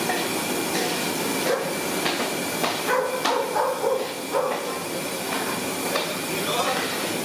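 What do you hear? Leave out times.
Gulab jamun dumplings deep-frying in a large karahi of hot oil: a steady, dense sizzle, with a few light clicks.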